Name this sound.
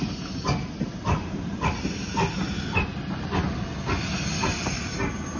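steam train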